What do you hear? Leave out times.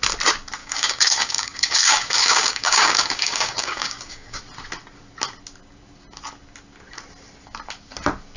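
Trading-card pack wrapper being torn open and crinkled.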